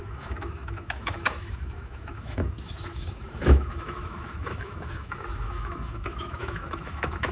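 A Maine coon cat playing with a toy: scattered light taps and clicks of paws and toy on the floor, with one louder thump a little before halfway through.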